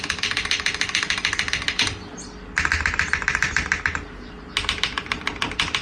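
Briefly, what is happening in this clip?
Alice-layout mechanical keyboards being typed on.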